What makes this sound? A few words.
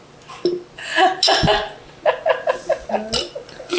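laughter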